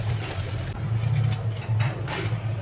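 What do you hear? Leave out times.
Fried kachoris being lifted out of hot oil in a steel kadhai with a slotted spoon.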